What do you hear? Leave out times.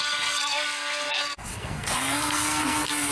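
Battery-powered RC speedboat running fast across the water, its motor whining steadily.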